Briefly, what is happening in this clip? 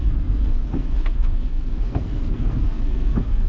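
Inside a car driving in heavy rain: a steady low road-and-engine rumble with raindrops pattering on the windshield and roof as scattered small ticks.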